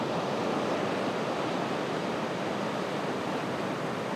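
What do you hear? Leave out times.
Ocean surf on a beach at low tide: a continuous rush of breaking and washing waves that swells a little now and then.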